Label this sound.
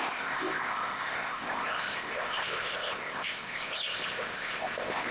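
stream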